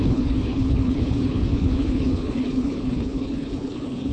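Baitcasting reel cranked steadily during a crankbait retrieve, giving a constant low whir, with wind rumbling on the microphone.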